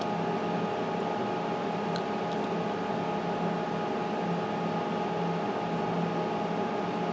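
Steady electric fan hum with a few faint steady tones running through it.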